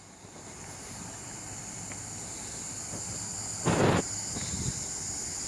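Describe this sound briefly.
Steady high-pitched insect buzz, with a few short knocks.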